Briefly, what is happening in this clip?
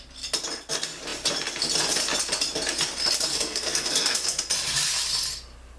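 Metal bottle caps dropping through the top slot of a glass-fronted shadow box and clattering onto the pile of caps inside. They come in long runs of rapid clinking, broken by a few short pauses.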